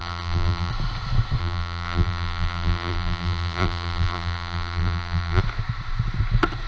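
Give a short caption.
Wind rumbling on the microphone over the steady wash of small waves breaking on a sand beach, with a few short clicks scattered through.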